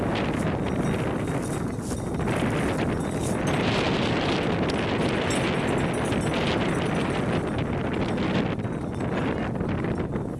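Loud, steady wind buffeting the microphone over the rumble of a herd of Camargue bulls running across dry, dusty ground.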